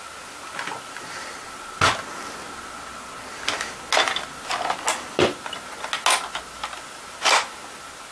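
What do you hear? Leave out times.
Irregular sharp clicks and knocks of hard plastic parts being handled and set down on a hard surface, some in quick clusters and a few single louder knocks, over a faint steady high whine.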